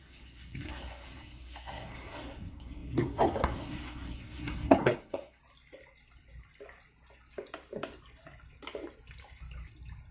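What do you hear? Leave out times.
Water from a tap splashing into a plastic basin as hands wash sliced chayote, louder in bursts.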